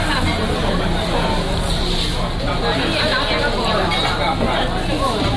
台南東門市場, Tainan City - Walking in the traditional market
Walking in the traditional market